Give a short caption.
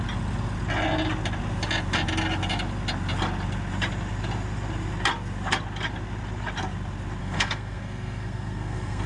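Diesel engines of JCB 3DX backhoe loaders running steadily while digging, with scattered sharp clanks and knocks from the backhoe arm and bucket.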